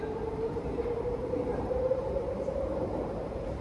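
Underground MRT metro train whining and rumbling, its motor tone rising slowly in pitch as it gathers speed.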